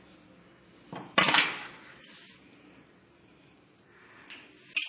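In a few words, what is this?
kitchen clatter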